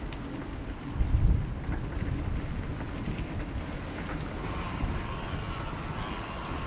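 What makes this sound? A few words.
wind noise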